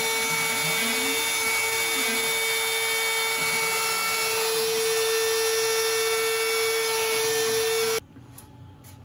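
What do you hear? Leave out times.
CNC router's trim-router spindle running steadily at high speed while a 60-degree V-bit carves lettering into an end-grain butcher block, with lower whines rising and falling as the gantry moves.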